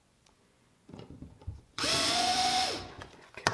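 Power drill with a Phillips bit driving the last screw into a wall bracket at low torque: the motor whirs steadily for about a second, its pitch rising slightly, and a few sharp clicks follow near the end.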